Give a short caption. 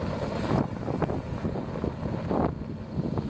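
A Deutz-Fahr 6190 tractor's six-cylinder diesel engine running as it pulls a loaded Maupu 18-tonne grain trailer along a gravel track. Tyres crunch on the gravel and the rig knocks and rattles, with wind on the microphone.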